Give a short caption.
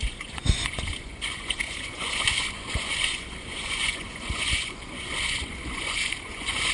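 Footsteps wading through shallow floodwater over a lawn.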